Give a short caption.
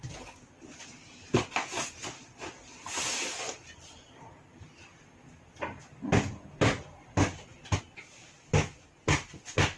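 Hands patting and knocking on a cardboard box.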